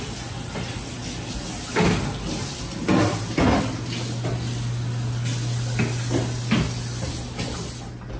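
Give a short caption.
Metal cake pan and wire oven rack clanking as the pan is set into a wall oven.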